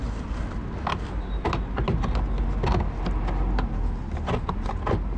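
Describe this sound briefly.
Irregular plastic clicks, knocks and scrapes as a stuck fog lamp is twisted, pushed and pulled by hand in its recess in a 2004 Mercedes SLK 350's front bumper, over a steady low rumble.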